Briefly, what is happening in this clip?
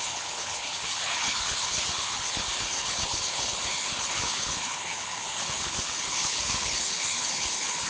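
Sawmill band saw running steadily, a constant high whine over a hiss.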